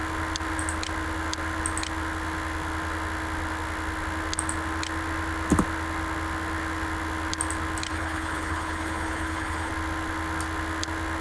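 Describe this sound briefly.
Computer mouse clicking, a scattered run of faint short clicks at an irregular pace, over a steady electrical hum and hiss.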